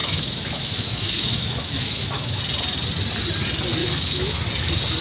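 Steady high-pitched chirring of insects such as crickets in a field, over a low rumble from the handheld phone being carried.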